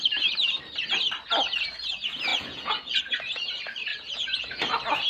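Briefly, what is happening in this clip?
A brood of chicks peeping without pause, a dense chorus of high chirps, with lower clucks scattered through it while they are being fed.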